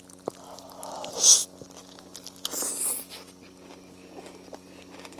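A person biting into a shawarma wrap and chewing it with mouth closed, with a couple of short louder hissy moments about one and a half and three seconds in, over a faint steady hum.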